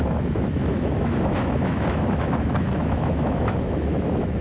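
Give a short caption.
Steady wind noise buffeting the microphone of a camera mounted on the outside of a moving car, mixed with road noise.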